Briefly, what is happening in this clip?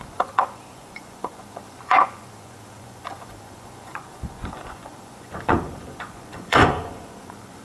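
Metal clanks and knocks at a boat trailer hitch as the coupler, safety chains and a hitch lock are fitted and locked. There are about five separate strikes.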